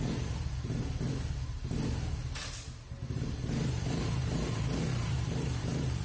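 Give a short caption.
Kawasaki Fury 125 motorcycle engine running and being revved.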